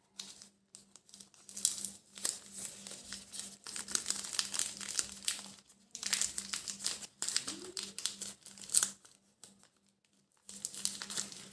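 Plastic wafer-bar wrappers crinkling and rustling as they are handled, in crackly bursts with short pauses and a longer lull about nine seconds in.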